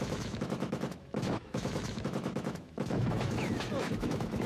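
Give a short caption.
Film battle-scene sound.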